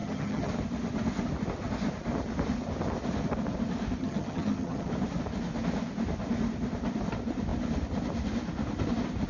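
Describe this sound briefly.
Steam-hauled passenger train running at speed, heard from an open carriage window: a loud, steady noise of wheels on the rails and rushing air.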